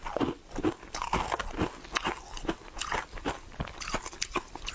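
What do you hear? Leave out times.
Close-miked biting and chewing of a slab of frozen foam ice: dense, crackly crunches, bite after bite, with no pause.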